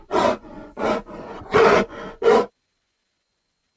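Crow cawing: a run of short, harsh caws about two every second and a half, the loudest near the middle, stopping about two and a half seconds in.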